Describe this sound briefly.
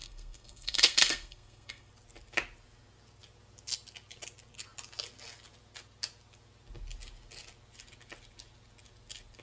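Card mould boxes being peeled and torn off set silicone moulds by hand: scattered rustles, small knocks and clicks.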